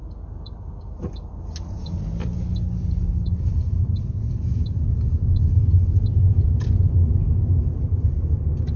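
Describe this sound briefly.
Engine and road rumble inside a moving car's cabin. It eases to its quietest as the car slows at a traffic-light intersection and builds again as the car pulls away.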